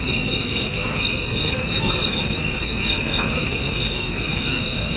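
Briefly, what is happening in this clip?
Crickets and other insects trilling steadily, several high-pitched trills layered at once, one of them pulsing.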